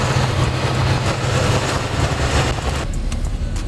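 AC sleeper bus on the move: a steady low engine drone with road and wind hiss. About three seconds in, the hiss drops away and leaves a duller low rumble.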